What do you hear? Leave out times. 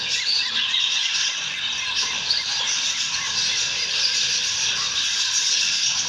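Budgerigar chicks begging with rapid, continuous high cheeping while being fed formula by syringe.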